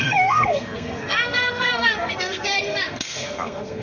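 Children shrieking and calling out excitedly in high voices, with a single sharp crack a little after three seconds in.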